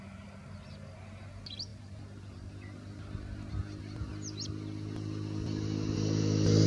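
A motor vehicle engine running at a steady pitch, growing steadily louder as it approaches. A few short bird chirps sound over it.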